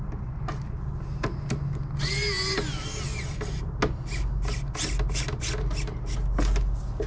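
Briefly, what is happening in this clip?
Cordless electric precision screwdriver whirring as it drives a Torx screw.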